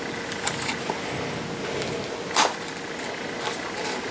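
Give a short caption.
Stuck-together square coasters being worked apart by hand.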